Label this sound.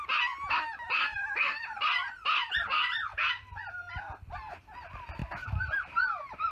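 puppy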